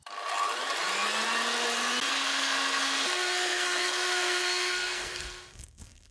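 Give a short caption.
Electric hand mixer whipping non-dairy whipping cream in a bowl.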